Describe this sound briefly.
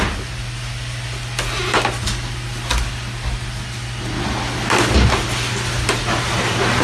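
Scattered knocks and thumps of steps on bare wooden stairs.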